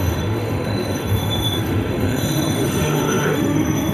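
Steady low rumble of background noise: road traffic mixed with room ambience.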